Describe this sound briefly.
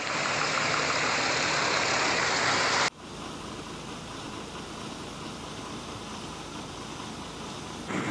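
Floodwater rushing in a swollen stream.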